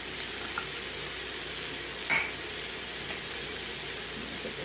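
Chicken breasts sizzling steadily in a nonstick frying pan, with one sharp click a little over two seconds in.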